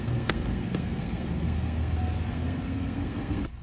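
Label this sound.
rumble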